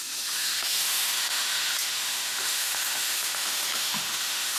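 Pork belly deep-frying in hot oil, sizzling with many sharp crackles and pops of spattering oil as the pieces are turned with tongs. The sizzle swells about half a second in and then holds steady.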